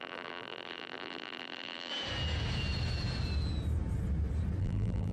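Twin-engine jet airliner passing low overhead. High engine whines drift slightly down in pitch and fade out, and a deep rumble comes in about two seconds in.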